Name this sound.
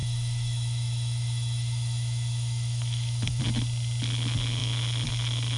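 hard drive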